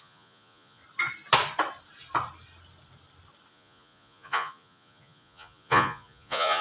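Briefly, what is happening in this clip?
Metal kitchen utensils clink and tap against a frying pan of hot oil several times while empanadas fry in it, with a faint frying sizzle underneath.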